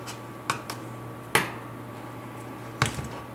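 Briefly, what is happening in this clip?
Metal tongs clicking and tapping while ice cream rolls are lifted and set into a paper cup: a dozen or so sharp, irregular clicks over a steady low hum.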